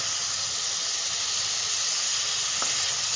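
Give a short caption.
Boneless chicken pieces sizzling as they fry in oil in a metal pan, turned with a wooden spoon that scrapes and taps against the pan now and then.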